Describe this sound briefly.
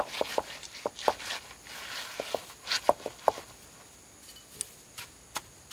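Large field stones being set into a soil foundation trench by hand: irregular sharp clacks and knocks as stone meets stone, some in quick clusters, with scraping of soil and grit between them.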